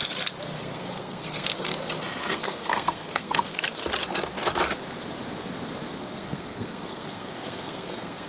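Firewood knocking and crackling as a small wood fire is laid and lit under an iron trivet: a run of sharp clicks and knocks for about five seconds, then only a steady background hiss.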